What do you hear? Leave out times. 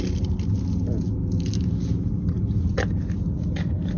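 Hands working on a fish wrapped in aluminium foil: foil crinkling and scraping, with a few sharp clicks from a spice jar, over a steady low hum.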